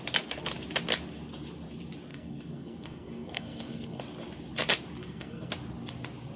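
Hands handling and pressing down a plastic stencil on a table, to mask off the part to be used: faint rustling with a few light clicks and taps, the clearest about four and a half seconds in, over a steady low hum.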